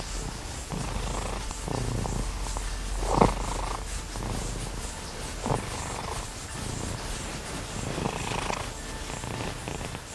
Sound effects > Animals
Cat Purring
Cat's purring Recorded with a phone.